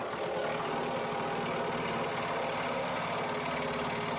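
Reciprocating saw running steadily at full speed, its blade cutting into a subwoofer enclosure.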